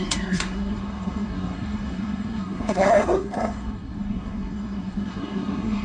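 Kittens meowing: a short high meow just after the start and a louder, lower one about three seconds in, over a steady low hum.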